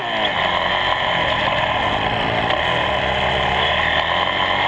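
Honda CRF80F dirt bike's small four-stroke single-cylinder engine being ridden, its pitch rising and falling with the throttle.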